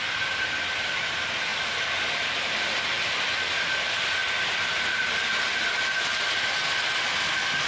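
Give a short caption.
Model trains running on the layout track: a steady rolling rumble of wheels on rails with a constant high-pitched whine.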